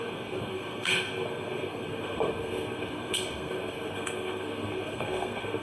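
A plastic serving spoon clicking against a serving bowl and plate while fruit salad is stirred: one sharp click about half a second in, then three fainter ones, over a steady low hum.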